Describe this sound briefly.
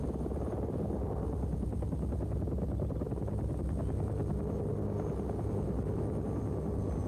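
Light turbine helicopter running on the ground with its rotor turning: a steady dense rotor and engine noise.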